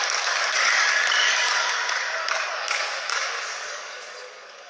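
Players and spectators cheering and clapping after a point is scored in tchoukball, a burst of noise that fades away over a few seconds, with a few separate claps about two and a half to three and a half seconds in.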